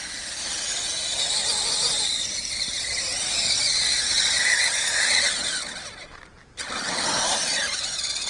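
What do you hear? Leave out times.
Traxxas E-Maxx electric RC monster truck's motors whining high, the pitch rising and falling as it is throttled up and down.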